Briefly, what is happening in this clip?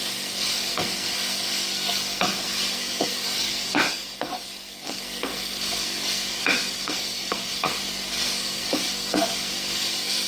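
Wooden spatula stirring and turning fusilli pasta in pesto in a hot frying pan: irregular knocks of the spatula against the pan over a steady sizzle.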